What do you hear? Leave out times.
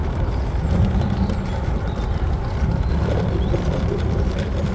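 Wind buffeting the microphone and road rumble while riding an electric scooter along a street.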